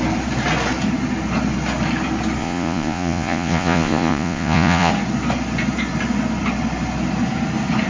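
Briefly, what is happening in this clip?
Komatsu PC78US mini excavator's diesel engine running steadily under load, with a few short bursts of stony clatter and scraping as the bucket works the gravel pile.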